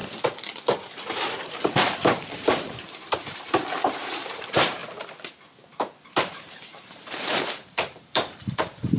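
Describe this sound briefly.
Irregular sharp knocks of a blade chopping through fan-palm leaf stalks.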